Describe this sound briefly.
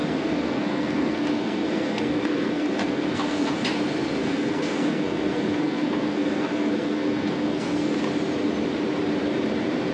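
A steady mechanical drone: a constant hum over a hiss, with a few faint clinks.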